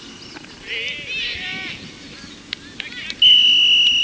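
High-pitched shouts from players on the pitch, then a referee's whistle blown in one steady blast of about a second near the end, the loudest sound, stopping play.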